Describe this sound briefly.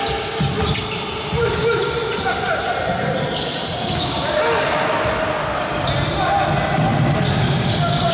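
A basketball being dribbled on a hardwood court during play, with voices calling out in a sports hall.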